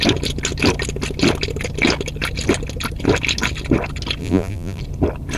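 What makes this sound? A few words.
drinking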